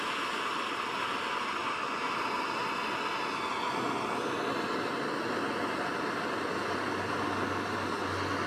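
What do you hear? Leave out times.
MAP gas torch flame running with a steady hiss while heating an aluminum tank for fluxless aluminum brazing.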